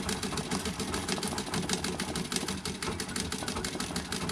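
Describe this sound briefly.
Vintage straight-stitch treadle sewing machine running steadily at speed during free-motion embroidery: a rapid, even clatter of the needle and mechanism.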